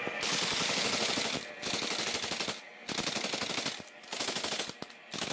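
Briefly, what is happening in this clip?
Power hammer pounding a red-hot Dane axe blank held in tongs, forging out the blade.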